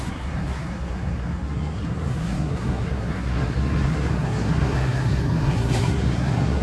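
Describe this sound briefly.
Steady low rumble in the background.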